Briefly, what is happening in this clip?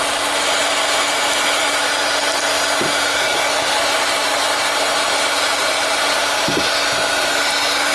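Handheld heat gun blowing steadily with a constant motor hum while it shrinks a plastic shrink band onto a bar of soap.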